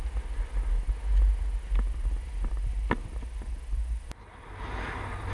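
Wind buffeting a helmet or chest camera's microphone as a skier glides downhill, a heavy low rumble with a few sharp clicks. About four seconds in the sound cuts off abruptly and turns to a quieter background hiss.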